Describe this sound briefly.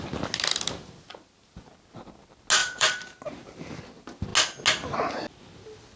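Click-type torque wrench snapping as it reaches the set torque on cylinder head bolts of a Lada Niva 1600 engine: two pairs of sharp clicks.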